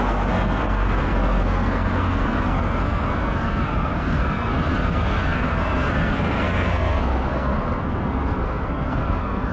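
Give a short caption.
City street traffic: a steady low rumble of road vehicles, swelling and fading several times as vehicles pass close by.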